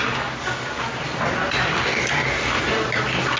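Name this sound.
eating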